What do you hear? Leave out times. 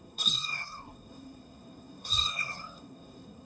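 Domestic cat meowing.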